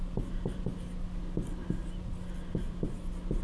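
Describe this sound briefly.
Dry-erase marker writing on a whiteboard: a string of short, irregular marker strokes and taps against the board, over a steady low hum.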